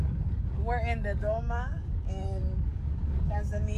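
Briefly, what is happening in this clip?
Steady low rumble of a car driving on a dirt road, heard from inside the cabin.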